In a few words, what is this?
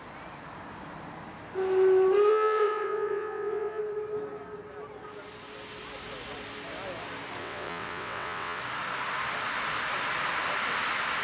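steam locomotive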